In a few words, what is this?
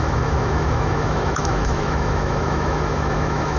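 button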